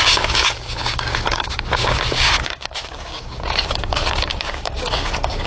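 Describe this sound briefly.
Action camera being handled and rubbed against clothing: irregular scraping, rustling and knocks on the microphone, over the steady low hum of a car engine running.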